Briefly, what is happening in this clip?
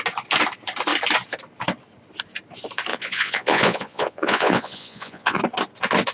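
A paper letter being taken out and unfolded by hand: paper rustling and crinkling in quick, irregular crackles.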